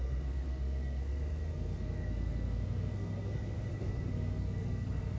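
The 1967 Camaro's 350 V8 running through its dual exhaust while the car drives along, heard from inside the cabin. The deep engine rumble is steady, and its low note rises a little about halfway through.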